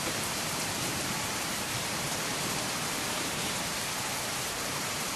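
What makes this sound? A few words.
hiss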